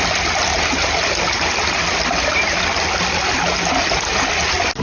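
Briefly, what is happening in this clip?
Shallow stony river flowing with a steady rush of water.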